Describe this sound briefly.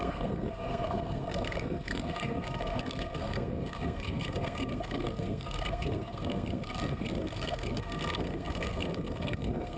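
Wind on the microphone in a steady rush, with the knobby tyre of a 36-inch Coker unicycle crunching over a loose gravel trail in frequent small crackles.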